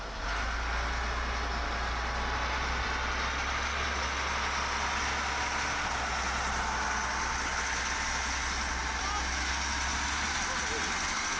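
Steady outdoor background noise with a deep rumble underneath, holding at an even level with no distinct event standing out.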